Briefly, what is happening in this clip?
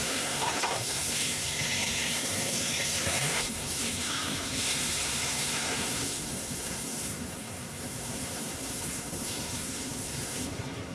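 Tap water running into a kitchen sink while pots and utensils are washed, with scattered clinks and knocks of metal and dishes.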